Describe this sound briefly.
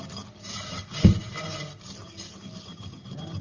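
A glass mixing bowl being handled on a silicone baking mat: steady rubbing and scraping with a few soft knocks.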